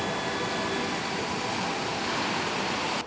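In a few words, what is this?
factory machinery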